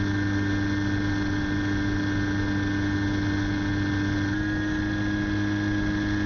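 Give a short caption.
Sachs 506/4 two-stroke moped engine accelerating through the gears, its pitch climbing and dropping back at each of three upshifts.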